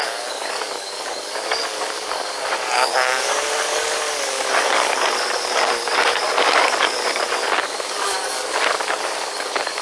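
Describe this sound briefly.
Small motorcycle engine running while riding, its whine wavering up and down with the throttle, with wind buffeting the microphone at times.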